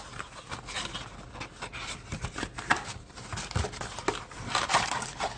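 A cardboard trading-card box being opened by hand and its foil-wrapped card packs crinkling as they are pulled out: irregular light rustles and small clicks.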